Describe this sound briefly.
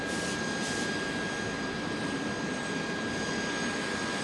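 Boeing 747-400 freighter's jet engines at taxi idle: a steady rush of engine noise with a thin whine held on one pitch.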